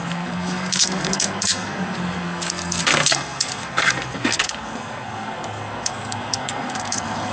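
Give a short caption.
Metal hand tools (pliers and a small metal drain fitting) clicking and clinking against each other and the drain pan's metal grate: a scattered run of sharp metallic clicks and jingles in clusters, over a faint low drone.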